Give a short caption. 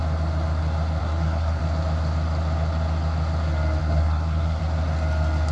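Small crawler bulldozer's diesel engine running steadily with a low, even drone while the machine pushes an uprooted tree.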